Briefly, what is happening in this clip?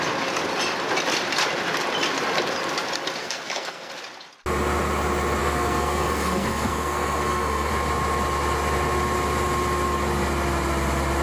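Shredded scrap clattering and rattling as it pours off an industrial shredder's discharge conveyor: a dense run of clicks and knocks.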